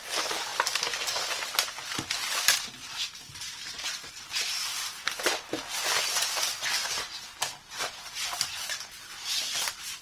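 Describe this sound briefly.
Frosted PEVA plastic shower curtain liner being handled, smoothed and folded by hand: continuous crinkling and rustling of the thin plastic sheet with many small crackles.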